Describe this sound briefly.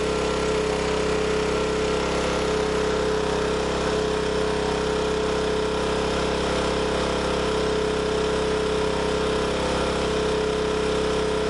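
Small portable gasoline generator engine running at a steady speed with no electrical load.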